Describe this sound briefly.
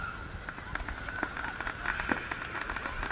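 Fireworks crackling.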